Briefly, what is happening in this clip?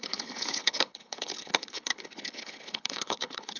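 Plastic dish brush scrubbing wet, rusty steel needle-nose pliers in a metal pan: rapid scratchy bristle strokes loosening rust after a vinegar soak.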